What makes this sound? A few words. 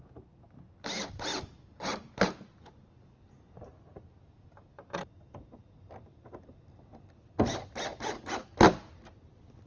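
cordless drill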